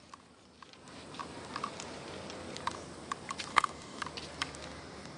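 Footsteps crunching on a gravel path: irregular soft clicks over a steady background hum, starting about a second in.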